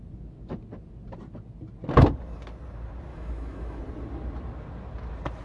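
Car tailgate being unlatched and lifted open from outside: one loud clunk about two seconds in, with a few lighter clicks around it, over a steady low rumble.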